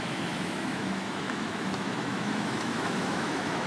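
Steady city street traffic noise, an even rumble and hiss with no distinct events.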